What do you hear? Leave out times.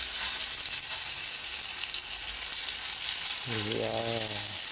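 Burger patties frying in fat in an enamel pan: a loud, steady sizzle with fine crackles.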